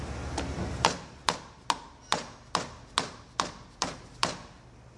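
About nine sharp hammer taps on metal, evenly paced at roughly two a second, each with a brief ring. The hammer is striking the top of a Bridgeport milling machine's 1.5 HP motor shaft to drive it out of the top bearing cap, which came up with the shaft because the bottom bearing is not holding as it should.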